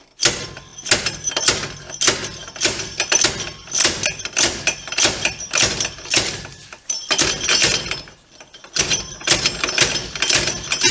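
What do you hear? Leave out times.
Improvised slide hammer on a car's rear wheel hub.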